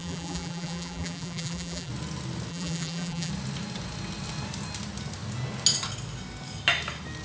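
Tapioca adai batter sizzling steadily on a hot iron tawa as oil is spooned around it. Three sharp metal clinks come in the second half.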